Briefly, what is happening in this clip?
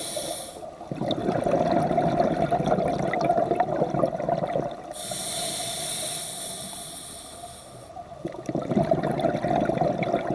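Scuba diver breathing through a regulator underwater, about five breaths. Each inhale is a short hiss, and each longer exhale is a loud burst of bubbling.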